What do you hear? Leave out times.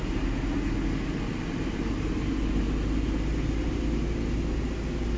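Diesel engine of a heavy truck pulling interlink curtain-side trailers past at low speed, a steady low rumble.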